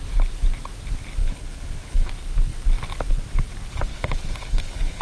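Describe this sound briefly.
Uneven low rumbling from wind and lapping water around a float tube on a choppy lake, with scattered small clicks as a spinning reel is cranked in.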